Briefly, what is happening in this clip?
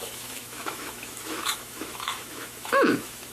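Two people biting into s'mores and chewing.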